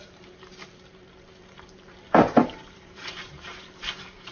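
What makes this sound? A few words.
stirring spoon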